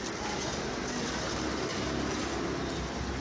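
A steady low rumble with a few faint clinks of small metal coins being handled and set down on a wooden table.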